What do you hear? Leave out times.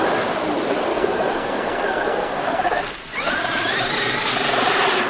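Electric radio-controlled trucks' motors whining, the pitch rising and falling as they accelerate and slow through mud and water.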